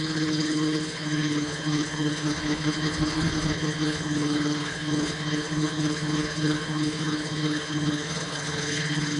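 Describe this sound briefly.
X900 tricopter's three 750KV brushless motors and 10x4.5 propellers in flight, a steady droning hum from the airframe's onboard camera. The pitch holds nearly level.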